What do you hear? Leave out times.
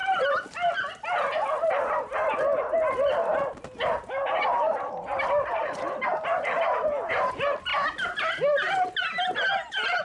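A pack of beagle bitches baying together without a break, many voices overlapping, as they hold a wild boar at bay.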